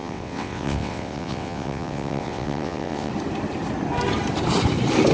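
Street ambience: a steady low rumble of traffic, growing louder in the last second or so.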